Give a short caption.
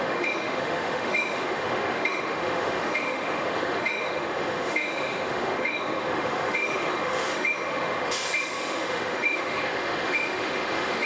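Metra commuter trains at a station: a steady, loud rumble of rail traffic.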